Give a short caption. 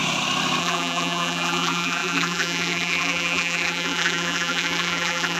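Petrol plate compactor running steadily, its small single-cylinder engine driving the vibrating plate over interlocking concrete paving blocks to bed them in after laying.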